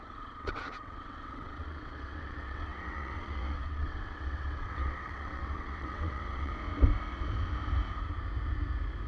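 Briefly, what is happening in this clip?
Honda CRF250 Rally's single-cylinder engine running under way, its revs rising and falling as the bike rides along, with a low wind rumble on the microphone.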